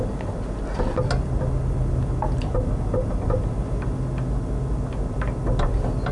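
Silicone spatula stirring thick cocoa glaze in a small enamel pan: irregular light clicks and taps as it scrapes around the pan.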